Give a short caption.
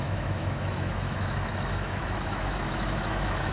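Scania lorry's diesel engine idling steadily.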